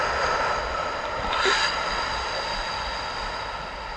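A woman's long, slow exhalation through pursed lips, a soft breathy hiss that gradually fades: the drawn-out out-breath of a labour breathing technique for riding through a contraction.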